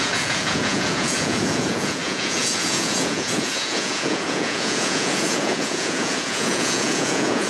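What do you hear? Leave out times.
Coal hopper cars of a freight train rolling past, a steady loud noise of steel wheels running over the rails.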